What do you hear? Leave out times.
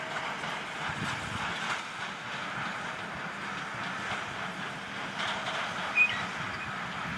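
New Holland T7.210 tractor running while the Massey Ferguson conventional small-square baler it pulls clatters through its baling strokes.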